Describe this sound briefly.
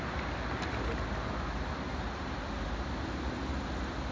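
Steady wind buffeting the microphone, a low rumbling hiss.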